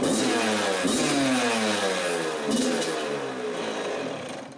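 Yamaha dirt bike engine running, revved in two short blips about one and nearly three seconds in, its pitch sinking steadily until it dies away at the end.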